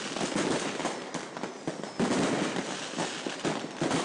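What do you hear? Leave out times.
Continuous barrage of fireworks: rockets and firecrackers bang and crackle in quick, overlapping succession.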